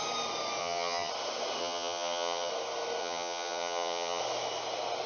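Corded SKIL circular saw running as it cuts through a sheet of panel board: a steady motor whine with the hiss of the blade. Its pitch sags slightly about a second in, then it runs on evenly.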